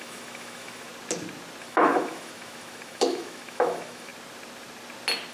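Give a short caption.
Glass cruets clinking against a metal chalice and the altar as the wine is made ready in the chalice: five short clinks with brief ringing.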